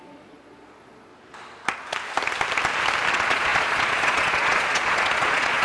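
The last held chord of a choir fades out, then after a short hush an audience breaks into applause about one and a half seconds in, building quickly to steady, loud clapping.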